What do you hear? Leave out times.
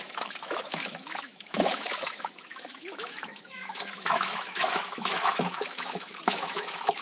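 Shallow water splashing and trickling in irregular bursts as hands reach into a drawn-in fishing net to grab the caught fish.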